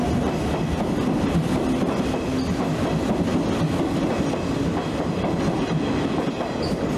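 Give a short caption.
Hanshin 8000-series electric train pulling out and speeding up.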